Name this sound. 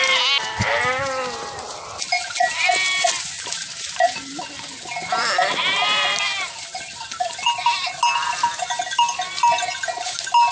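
sheep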